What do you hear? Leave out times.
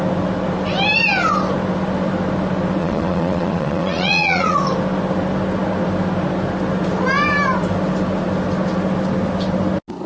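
Domestic cats meowing.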